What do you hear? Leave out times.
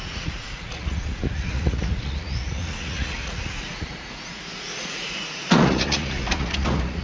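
Electric radio-controlled touring cars whining as they accelerate and brake around the track, rising and falling over heavy wind rumble on the microphone.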